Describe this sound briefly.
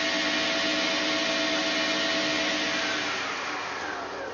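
A 10x22 metal lathe running at speed, a steady whine of motor and drive with several held tones.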